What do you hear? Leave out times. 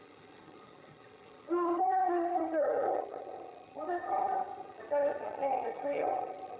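A man's voice over a hand-held microphone and PA, in two stretches.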